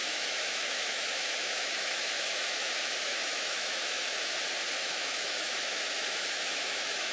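Waterfall and river rapids: a loud, steady rush of churning whitewater that cuts in abruptly at the very start.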